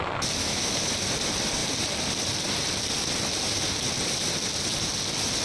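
Heavy rain pouring down, heard as a steady, loud hiss. It comes in abruptly about half a second in, over a quieter wash of noise.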